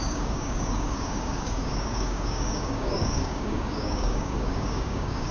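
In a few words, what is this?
bird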